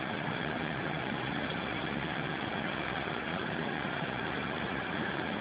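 A steady low mechanical hum, unchanging in level.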